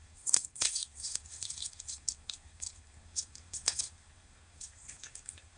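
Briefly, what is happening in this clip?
Silicone dice molds being flexed and peeled off cured resin dice: irregular crisp crackles and clicks as the silicone lets go of the resin, with a few denser bursts of crackling.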